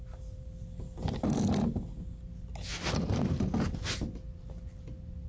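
Handling noise of a hardcover picture book being slid and adjusted on a desk: two stretches of scraping and rustling with small knocks, the first about a second in and the second around three seconds in.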